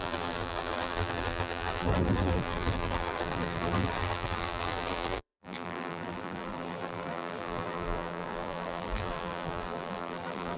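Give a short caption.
River rapids rushing over rocks close by, loud, with wind noise on the microphone.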